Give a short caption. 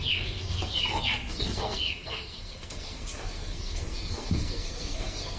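Pigeons bathing in a tub of water, flapping their wings and splashing in scattered bursts.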